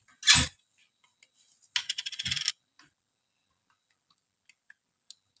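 A knock, then a short rattling clatter of small hard objects coming to rest on a table, as kitchen utensils or containers are handled and set down.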